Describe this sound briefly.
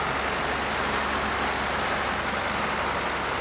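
Massey Ferguson 1200 articulated tractor's diesel engine working steadily under load while pulling a cultivator through the soil.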